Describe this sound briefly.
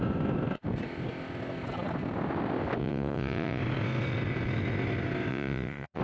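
Motorcycle riding along a road: its engine running under heavy wind rush on the microphone.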